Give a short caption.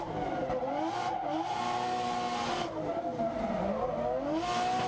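Nissan Silvia S15's swapped-in 1JZ-GTE turbocharged straight-six revving up and down hard in repeated sweeps while drifting, with tyres squealing. Short hissing bursts come between some of the revs.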